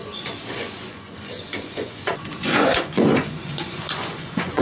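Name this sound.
hand saw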